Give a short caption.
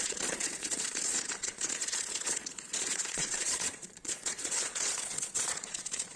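Thin plastic marshmallow bags crinkling and rustling as they are handled, opened and emptied into a glass bowl, a dense crackle of small sharp crackles.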